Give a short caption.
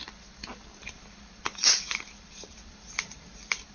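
Hand-handling clicks as the Wurkkos TS10 Max's aluminium battery tube is screwed together with its battery inside.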